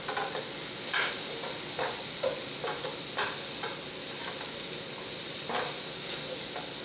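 Cauliflower and rice sizzling in a hot stainless-steel frying pan while a wooden spatula stirs them, with a few sharper scrapes of the spatula against the pan.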